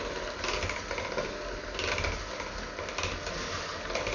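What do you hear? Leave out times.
Electric hand mixer running steadily, its twin beaters whisking a liquid egg mixture in a stainless steel bowl, with frequent clicks of the beaters knocking against the bowl's side.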